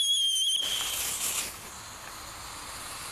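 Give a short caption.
A 'Pink Lady' novelty firework car burning on the ground with a steady hiss.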